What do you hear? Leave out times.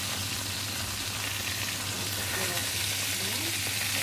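Sausages sizzling steadily in hot oil in a frying pan, under a sheet of paper towel laid over them to stop the fat splattering.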